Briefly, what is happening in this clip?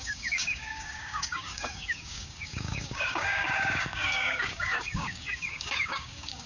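A mixed flock of backyard chickens, hens and roosters, clucking softly with many scattered short calls.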